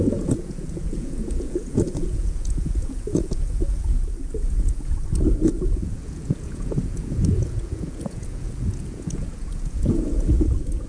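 Muffled underwater rumble of water moving around a submerged camera, swelling and easing in irregular surges, with faint scattered clicks.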